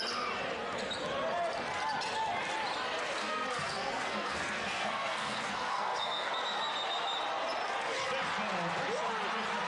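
Basketball bouncing on a hardwood gym floor under the steady noise of a crowd of many voices talking and shouting in a large, echoing gymnasium.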